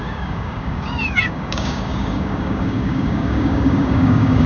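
High-pitched meows from a hungry kitten: short calls at the start and a longer one falling in pitch about a second in. A brief hiss of noise follows, and a low rumble builds toward the end.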